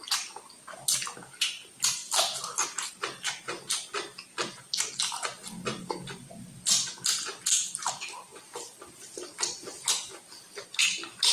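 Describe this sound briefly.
Close-miked wet chewing and lip smacking while eating chicken liver curry and rice by hand, with squelching of the sauce-soaked rice between the fingers: a steady run of short, irregular smacks and clicks.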